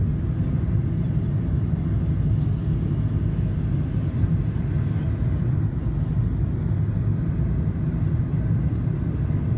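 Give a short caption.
Steady low rumble of engine and airflow noise inside the cabin of a Boeing 777-300ER airliner descending on final approach.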